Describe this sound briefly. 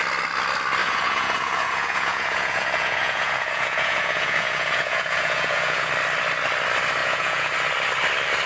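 Ace 6565 tractor engine running steadily as it pulls a disc harrow through tilled soil.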